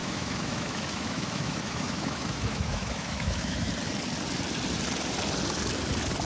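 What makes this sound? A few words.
flowing water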